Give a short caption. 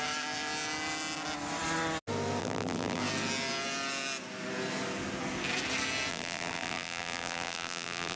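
A group of small racing motorcycles revving hard as they pass, their engine notes overlapping and repeatedly climbing and dropping as the riders shift gears.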